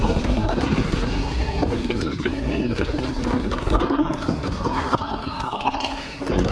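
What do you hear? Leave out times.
Trail-riding noise from a Santa Cruz Nomad mountain bike: wind buffeting the camera microphone in a low, rumbling rush, with tyre and trail noise underneath.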